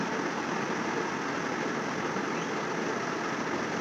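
Steady, even background noise: a rushing hiss that does not change and has no distinct events in it.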